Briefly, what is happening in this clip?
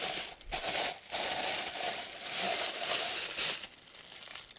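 A thin clear plastic bag crinkling and crackling as a ceramic mug is pulled out of it by hand.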